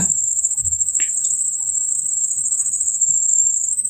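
A steady high-pitched trill runs on at a low level, with a few faint short clicks.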